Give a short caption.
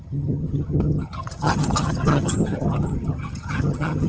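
A German Shorthaired Pointer and a pit bull-type dog play-fighting right against the microphone: a dense run of low rumbling, mouthing and scuffling sounds with many small knocks.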